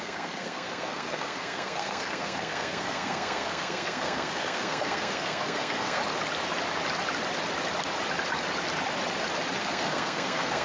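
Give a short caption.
Steady rushing of a flowing stream.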